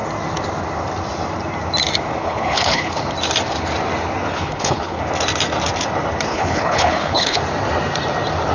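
Scattered camera shutter clicks, single and in quick bursts, over a faint, steady low background in near quiet.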